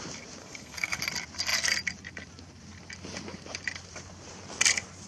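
Metallic jingling and clicking of handled gear close to the microphone: a cluster of rattles about a second in and a few sharp clicks near the end.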